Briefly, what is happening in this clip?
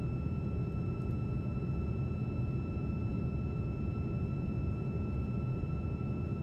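Steady in-flight cabin noise aboard an RAF Voyager (Airbus A330) tanker: an even low rush of engines and airflow, with a thin steady whine above it.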